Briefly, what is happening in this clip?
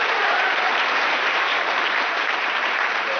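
Audience applauding.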